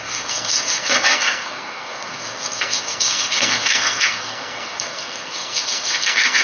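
Kitchen knife sawing back and forth through a cooked steak and scraping on a plastic cutting board, in three bouts of quick strokes with short pauses between.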